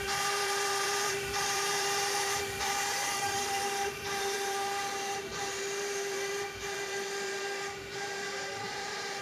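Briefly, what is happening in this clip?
Micron Lasers CNC stone router cutting stone: the spindle runs with a steady high whine over a loud grinding hiss.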